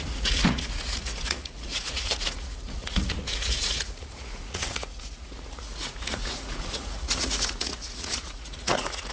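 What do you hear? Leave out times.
Small brush scrubbing hair and grime out of the open housing of a 1950s Wahl barber hair clipper: quick scratchy bristle strokes with handling clicks, over a low steady hum.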